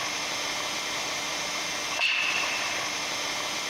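Field recording of an aurora borealis 'clap', a sound researchers attribute to the northern lights: steady hiss with one sharp clap about two seconds in that dies away within a fraction of a second.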